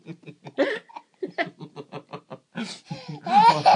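Toddler laughing hard while being tickled: quick breathy pulses of laughter, a few a second, breaking into louder high-pitched squeals about three and a half seconds in.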